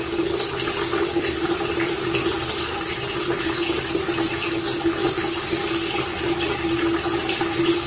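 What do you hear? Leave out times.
Water running steadily from a wall-mounted tap into a ceramic wash basin, splashing into the shallow pool over the drain, with a faint tone that slowly falls in pitch.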